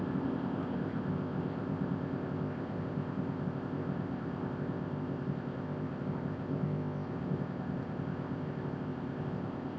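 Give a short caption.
Steady running noise inside the passenger cabin of a 700 series Rail Star Shinkansen travelling at speed through a tunnel: an even, loud rumble and rush with no changes.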